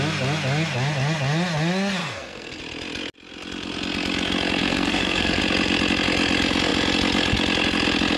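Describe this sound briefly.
Stihl two-stroke chainsaw revving up and down in quick surges while bucking a felled log.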